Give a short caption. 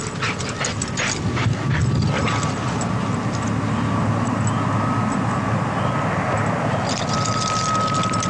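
Two dogs play-fighting.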